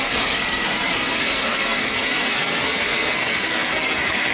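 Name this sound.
sawmill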